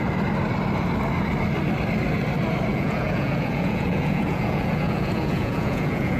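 Engine sound from an HO-scale Union Pacific diesel locomotive model's sound system: a steady diesel rumble as the model runs past.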